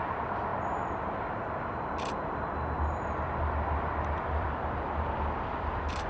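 Distant diesel-electric locomotive (Union Pacific SD70AH-T4) coming out of a tunnel, its low engine rumble growing stronger about halfway through over steady outdoor noise. A few short high chirps and a couple of faint clicks.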